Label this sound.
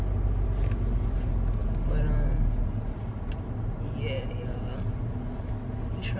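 car interior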